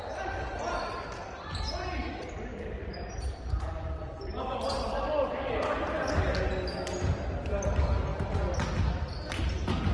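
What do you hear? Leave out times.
Volleyball players calling out and talking, with repeated ball thumps on a hardwood floor, all echoing in a large gymnasium.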